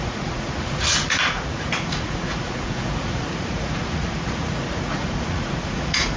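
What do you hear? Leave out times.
Hammer striking metal: a few blows.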